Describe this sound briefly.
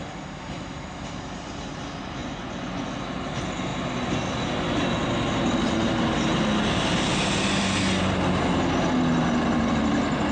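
An Alsthom diesel-electric locomotive with a Caterpillar engine runs past close by at the head of a passenger train.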